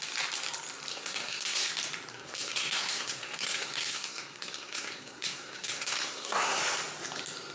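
Clear plastic bag crinkling and rustling as it is handled in the hands, in quick irregular crackles, with two louder crackles near the end.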